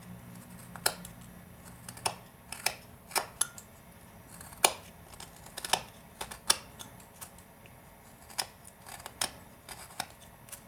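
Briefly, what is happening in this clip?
Small carving knife slicing into a hand-held block of wood.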